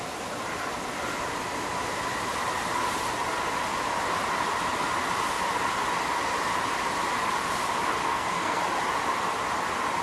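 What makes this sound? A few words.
train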